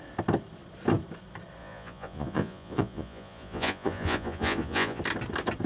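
Phillips screwdriver undoing a screw in the corner of a caravan window blind frame: scattered sharp clicks, coming faster and more evenly in the second half, about three a second.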